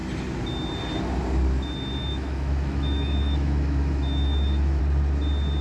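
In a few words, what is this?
concrete mixer truck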